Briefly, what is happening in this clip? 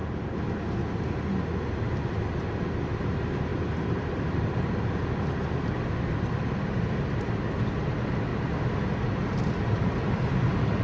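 Road and engine noise heard inside a moving car's cabin.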